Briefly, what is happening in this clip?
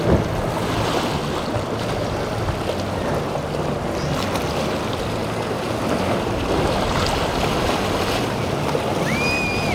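Steady rush of surf and wind at a rough ocean inlet, with boat engines running low underneath.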